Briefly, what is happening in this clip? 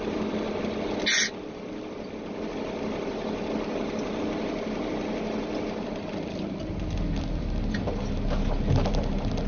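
A semi truck's diesel engine running steadily, heard from inside the cab.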